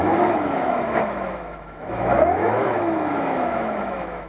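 Lada Niva (VAZ 4x4) engine revving up sharply twice, at the start and about two seconds in, with the revs sagging slowly after each blip, as the car works through deep mud and water.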